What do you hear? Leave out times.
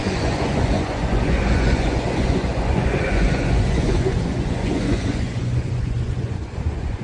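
Great Western Railway Hitachi Intercity Express Train passing close by on the sea-wall line.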